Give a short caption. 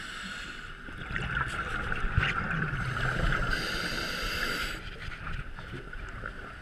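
Muffled underwater sound through a camera housing.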